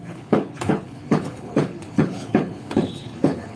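Repeated sharp knocks, about two or three a second, of a wooden tool striking flatbread dough on a bakery work table.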